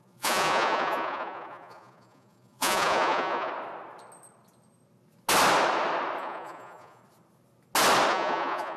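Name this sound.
gunshot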